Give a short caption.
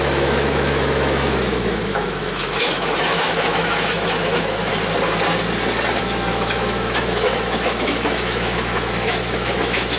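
TYM T474 compact tractor's diesel engine running steadily under load while it drags a land plane through dirt and gravel, with the gritty scrape of soil and stones under the implement.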